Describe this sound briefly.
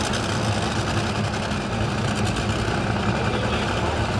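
Dragster engine idling steadily, a continuous rough engine sound with no launch or hard revving.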